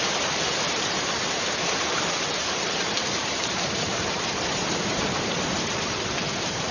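Steady rain falling onto puddles and wet ground, an even hiss with no breaks.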